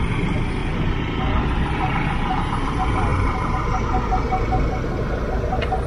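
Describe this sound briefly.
Ford Ranger Raptor pickup's engine running low and steady while it reverses toward a caravan hitch.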